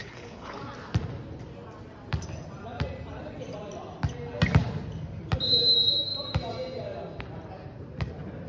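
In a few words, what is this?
volleyball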